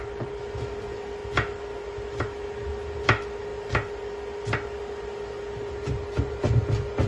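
Chef's knife slicing garlic cloves on a wooden cutting board. The blade knocks on the board about once a second, then in a quicker run of cuts near the end, over a steady hum.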